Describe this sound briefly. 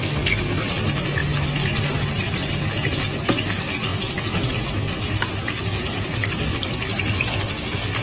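Kitchen work noise: a steady hiss with scattered clicks and clinks over a low hum.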